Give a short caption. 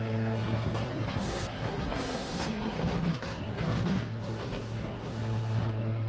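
SEPTA Silverliner V electric commuter train running past, wheels rumbling and clicking over the rails with a steady low hum.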